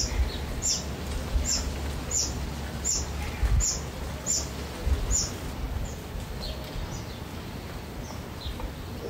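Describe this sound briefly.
Bird calls.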